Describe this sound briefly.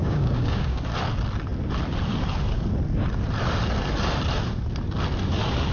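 Wind buffeting a GoPro's microphone during a fast ski descent, a steady low rumble.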